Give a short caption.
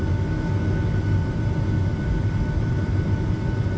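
Cabin noise inside a Boeing 757 taxiing in after landing: the jet engines near idle, a steady low rumble with a few steady whining tones on top.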